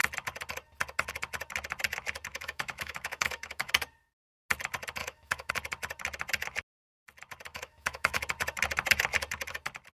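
Computer keyboard typing: rapid key clicks in three runs, with brief pauses about three and a half and six and a half seconds in.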